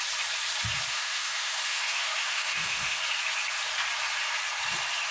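Pieces of beef steak sizzling steadily in a hot pan as they are flash-seared, with a few faint low bumps.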